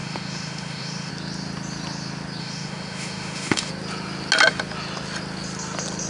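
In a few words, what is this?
knife scraping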